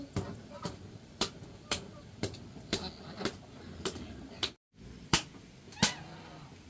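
A series of sharp knocks, about two a second, with a brief total dropout of the sound in the middle. A faint cat-like meow is heard near the start.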